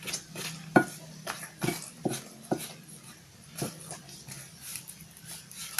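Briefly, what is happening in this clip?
Metal spoon clicking and scraping as it scoops rice from a paper food wrapper, with the paper rustling.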